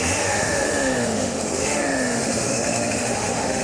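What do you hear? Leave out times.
Petrol chainsaw engine running at high revs, its pitch repeatedly rising and falling.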